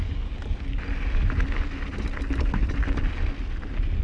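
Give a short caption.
Specialized Stumpjumper mountain bike ridden over a dirt singletrack: tyres crunching on dirt and loose stones and the bike rattling and clicking over bumps, under a steady rumble of wind on the microphone.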